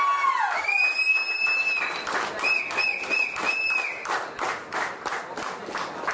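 Audience clapping, settling into a steady beat of about three claps a second, with loud whistles over it: one held whistle, then a higher one, then four short whistles in a row in the first few seconds.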